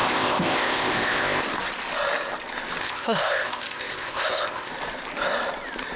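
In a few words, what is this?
river water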